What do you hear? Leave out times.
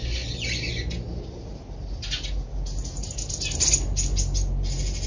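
Small songbirds calling: several bursts of rapid, buzzy chattering calls.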